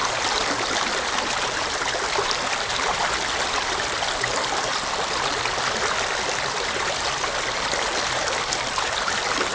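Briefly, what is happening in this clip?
Shallow stream flowing over and around rocks, a steady sound of running water.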